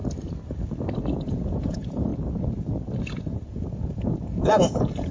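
Shallow seawater sloshing around an arm pushed down into a hole in the seabed, with a steady low rumble and many small scattered clicks. A sharp knock comes right at the start.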